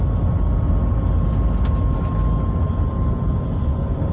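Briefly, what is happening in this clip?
Mercedes-Benz Tourismo coach heard from inside the cabin while driving: a steady engine and road rumble, with faint high whines that slide down in pitch several times from the retarder braking the coach.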